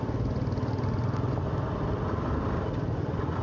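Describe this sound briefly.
Hero Xtreme motorcycle's single-cylinder engine running steadily while riding at road speed, with wind rushing past.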